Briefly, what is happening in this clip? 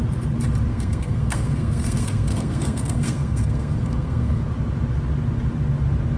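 A steady low hum.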